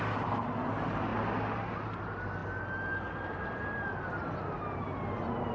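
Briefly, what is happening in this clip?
Emergency vehicle siren sounding a slow wail.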